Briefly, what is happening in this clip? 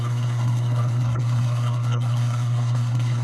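Grindmaster 890-series commercial coffee grinder running with a steady low motor hum and no chirping: the burrs are set just short of rubbing during calibration.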